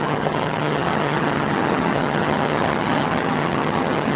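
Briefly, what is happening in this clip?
City street traffic passing steadily.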